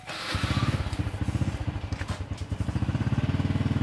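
A small engine comes up about half a second in and then runs steadily with an even, rapid chugging beat.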